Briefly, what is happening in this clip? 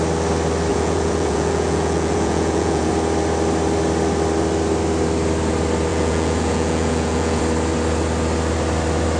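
Piston engine and propeller of a high-wing light aircraft, heard from inside the cabin in flight. It is a steady, unchanging drone, deepest and loudest in its low rumble.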